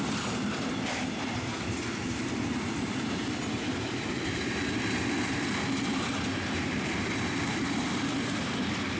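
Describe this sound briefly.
Freight train of stake flat wagons loaded with pipes rolling past close by: a steady, unbroken noise of steel wheels running on the rails.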